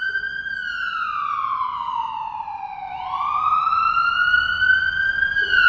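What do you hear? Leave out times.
A siren wailing in two slow cycles: its pitch rises, sinks slowly, rises again.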